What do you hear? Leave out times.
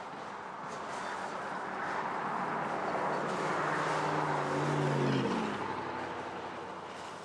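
Freight train cars (tank cars, covered hoppers and autoracks) rolling past, with a steady rumble and the clatter of wheels over the rails.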